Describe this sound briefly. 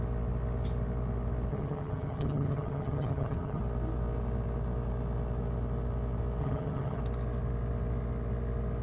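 Steady low background hum, with a few faint plastic clicks and taps as toy transforming cars are handled.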